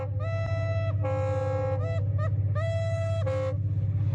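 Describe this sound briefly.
A multi-tone air horn playing a tune of many short notes at changing pitches over a steady low engine drone.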